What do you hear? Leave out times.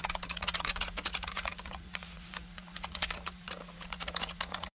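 Rapid typing on a computer keyboard.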